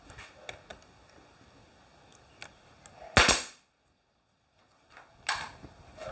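Pneumatic nail gun firing twice, about two seconds apart, each shot a sharp loud bang, nailing a glued trim strip onto the edge of a plywood shelf. Faint clicks of handling come before the shots.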